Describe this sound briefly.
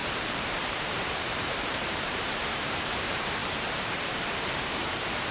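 A steady, even hiss of static noise, with no other sound in it.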